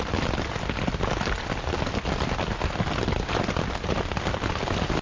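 Steady rain falling on the canvas of a Polish poncho lavvu tent, heard from inside: a dense, even patter of drops on the cloth. It drops out abruptly for an instant near the end.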